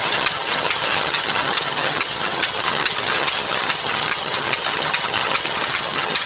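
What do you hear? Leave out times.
Several vintage stationary engines running together, a fast, busy clatter of firing and mechanical knocks.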